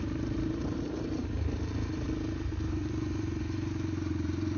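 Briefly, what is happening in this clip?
Small dirt-bike engines running at a steady low speed, with no big revs. The filming rider's own bike is close by, and a Yamaha PW50's little 49cc two-stroke is ahead.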